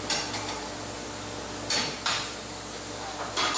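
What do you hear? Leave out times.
Hand tools clanking and knocking against metal as a mechanic works on a car's underside: three short bursts of metallic clatter, over a steady background hum.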